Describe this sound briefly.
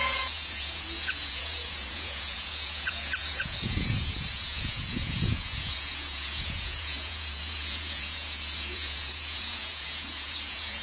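Insects chirring in a steady, high, pulsing drone.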